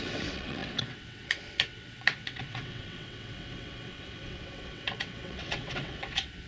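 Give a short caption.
H0 scale model train running on the layout track: irregular sharp clicks of the wheels over the rail joints.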